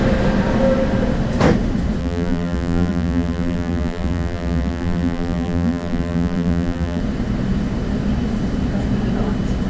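Seoul Metro Line 4 subway train running, heard from inside the car: a steady low rumble, with a single sharp knock about one and a half seconds in.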